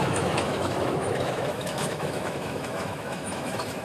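Small amusement-park ride train running along its narrow track: a steady rumble with occasional clicks, getting slightly fainter as it moves away.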